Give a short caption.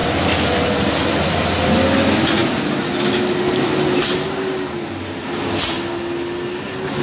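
Heavy diesel trucks, among them a Hino dump truck, running slowly through a hairpin bend on a wet road, the engines droning with a wavering tone. Short sharp air-brake hisses break in several times.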